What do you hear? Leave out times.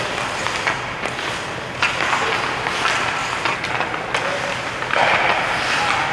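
Ice hockey skate blades scraping and carving on ice, with repeated sharp clacks of hockey sticks hitting pucks and the ice as players stickhandle.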